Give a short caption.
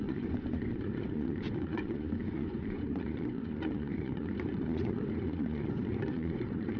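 Steady rumble of bicycle tyres rolling over a snow-packed road, with wind on the microphone of an action camera mounted low on the bike.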